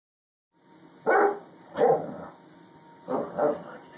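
A dog barking in play: two loud barks a little over a second in, then two softer barks near the end.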